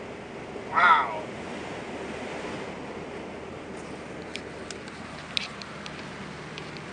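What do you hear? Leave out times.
Steady road and wind noise inside a moving car's cabin.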